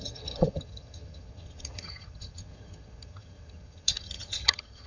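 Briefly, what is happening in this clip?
Irregular clicks, clatters and rustling of small hard objects being handled, in several short clusters with quiet gaps between.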